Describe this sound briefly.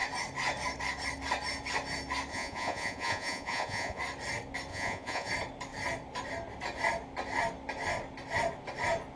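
Hand file rasping on a steel knife blank, forged from an old scythe blade, held in a bench vise.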